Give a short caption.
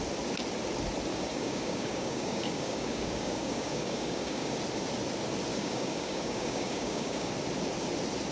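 Steady rushing of a river running close by.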